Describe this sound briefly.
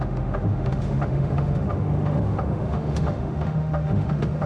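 Mercedes Actros lorry's diesel engine running steadily as heard inside the cab, with road noise.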